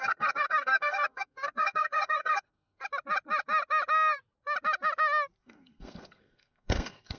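Rapid, loud runs of Canada goose honks and clucks, breaking off about five seconds in. Near the end come several sharp shotgun shots in quick succession as the geese are fired on.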